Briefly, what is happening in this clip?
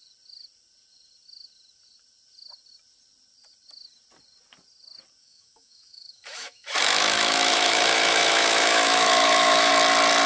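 Cordless drill driving screws into timber in two long runs.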